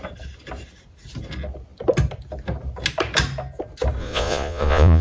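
Bosch Glide miter saw's bevel mechanism being unlocked and the heavy saw head tilted over: a series of sharp metal clicks and knocks, with a heavier low knock near the end.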